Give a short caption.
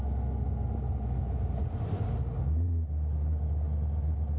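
Motorcycle engine under way, pulling up through the gears.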